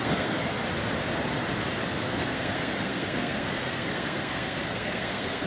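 Steady rushing noise of wind buffeting the microphone, mixed with the wash of surf breaking on the shore.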